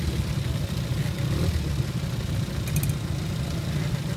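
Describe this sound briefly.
Several motorcycle engines idling together in a queue, a steady low running sound.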